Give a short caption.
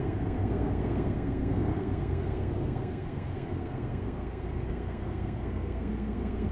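Kobe City Subway Kaigan Line linear-motor train running through a tunnel, heard from inside the car: a steady rumble of running noise.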